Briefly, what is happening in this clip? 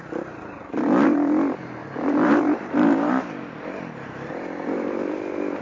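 KTM 350 SX-F motocross bike's single-cylinder four-stroke engine, heard from a camera mounted on the bike, ridden hard on a dirt track: the revs climb in repeated surges and drop back between them as the rider works the throttle through corners and straights.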